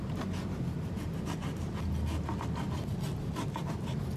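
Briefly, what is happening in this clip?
A kitchen knife cutting raw pork back ribs into pieces on a plastic cutting board.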